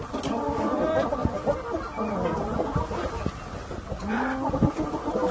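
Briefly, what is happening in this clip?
Domestic hens clucking.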